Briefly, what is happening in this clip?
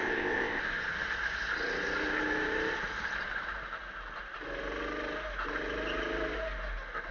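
Go-kart heard from on board while driving laps, its drive note rising and falling with speed through the corners.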